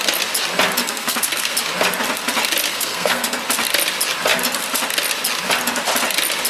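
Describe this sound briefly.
Dimter ProfiPress high-frequency gluing press line running: a continuous clatter of many small metallic clicks and knocks over steady machine noise.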